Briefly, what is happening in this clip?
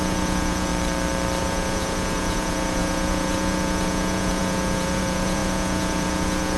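Steady electrical hum with hiss, the noise floor of a silent film transfer, with nothing else happening.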